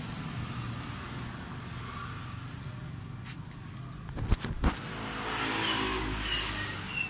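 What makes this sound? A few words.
scooter engine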